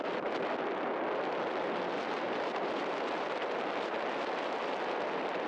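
Steady rushing wind over the microphone ahead of an approaching severe thunderstorm's shelf cloud.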